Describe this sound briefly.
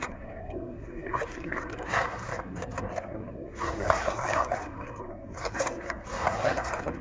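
Water splashing and sloshing in three bursts as a mesh ring-net trap (china duary) is hauled up through shallow water. A steady low motor hum runs underneath.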